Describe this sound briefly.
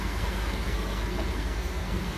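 Electric multiple unit train moving along the track with a constant low rumble of wheels on rail.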